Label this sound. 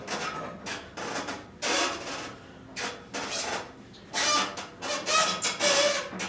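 workout bench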